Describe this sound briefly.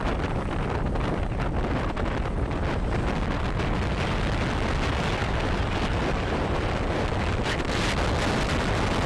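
Loud, steady wind noise rushing over the microphone of a moving motorcycle, with the motorcycle's engine running underneath.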